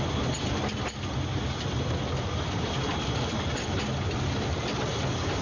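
Narrow-gauge steam locomotive running along the line, heard from its footplate: a steady loud running noise with a couple of sharp rail clicks, about half a second in and near the end.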